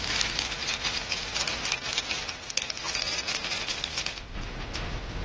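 Wire balloon whisk beating an egg-yolk, sugar and oil mixture in a glass bowl: fast clicking of the wires against the glass with a wet patter, stopping about four seconds in. A low rumble follows and grows louder near the end.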